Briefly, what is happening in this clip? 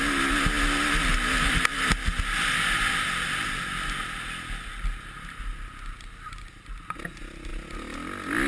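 Motocross bike engine heard from on board while racing: revving hard and easing off.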